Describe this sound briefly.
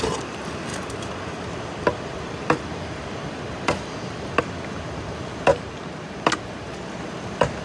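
A metal spoon clinking and scraping against a steel bowl of cooked food.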